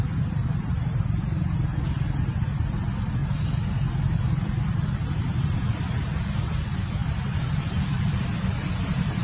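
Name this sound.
rumble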